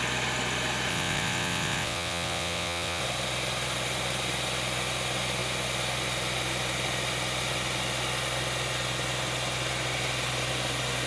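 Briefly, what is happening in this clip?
Farm tractor's diesel engine running steadily, turning a tubewell pump through a shaft coupled to its rear wheel.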